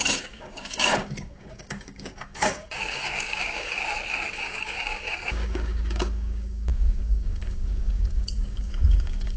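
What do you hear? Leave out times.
Coffee beans and a metal scoop clinking and rattling against a glass jar and into a metal hand coffee grinder, in many short taps.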